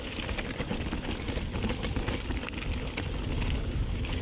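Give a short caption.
Mountain bike rolling along a rough trail: tyres crunching over gravel and the bike rattling, with a steady wind rumble on the chest-mounted microphone.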